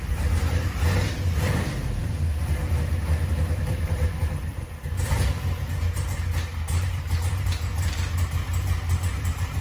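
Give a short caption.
Corvette's 427 big-block V8, fuel-injected with Holley EFI, idling steadily at about 1,000 rpm with a deep, even rumble.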